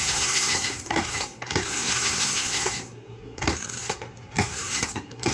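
American Flyer 287 toy steam locomotive running on the track. Its motor sound falls away about half a second in, leaving sharp metallic clicks about once a second.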